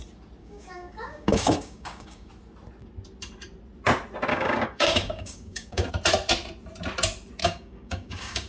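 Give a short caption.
Clicks, knocks and clatter of hard plastic and metal parts being handled: the KitchenAid slicer/shredder attachment's pieces lifted out of their box and fitted onto the stand mixer, in several short bursts.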